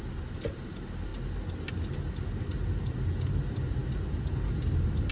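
Car engine and tyre rumble heard from inside the cabin as the car drives off, growing gradually louder as it picks up speed, with a few faint ticks.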